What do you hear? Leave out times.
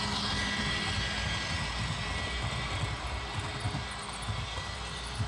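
Model passenger train running past on the layout's track.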